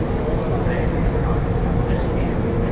Taipei Station, Taipei city, Taiwan - soundwalk
Taipei City, Zhongzheng District, 台北車站(東三)(下客)